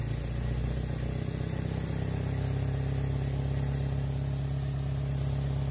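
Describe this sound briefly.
Toyota 4A-F carbureted 1.6-litre four-cylinder engine idling while the carburetor's air (mixture) screw is turned.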